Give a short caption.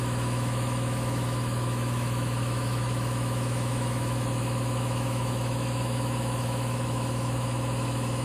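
Cessna 182's piston engine and propeller droning steadily in flight, heard inside the cabin as a constant low hum.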